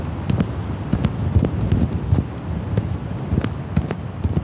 Sound effects > Other
A transat deskchair unnder the wind, close up on the fabric.